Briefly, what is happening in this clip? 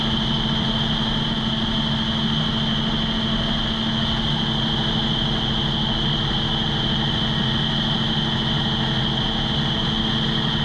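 Gyrocopter engine and propeller running steadily in flight, heard from on board: an even, unchanging drone at constant power.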